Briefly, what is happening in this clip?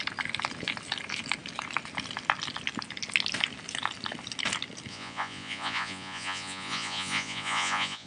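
Campfire burning damp wood: dense, irregular crackling and popping over a steady hiss.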